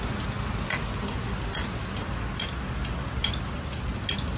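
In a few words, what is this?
crossing signal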